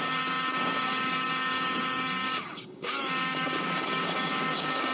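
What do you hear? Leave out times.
Pressure washer running faintly: a steady motor hum with the hiss of the spray.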